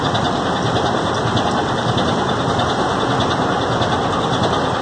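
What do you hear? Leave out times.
Steady outdoor background noise: an even hiss and rumble with no single sound standing out.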